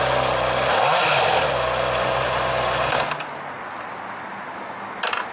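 Honda CBR600RR's 600cc inline-four idling, with a short throttle blip about a second in. A little past halfway the engine cuts out with a click, two more clicks follow, and near the end the starter cranks in quick even pulses as the engine comes back to life.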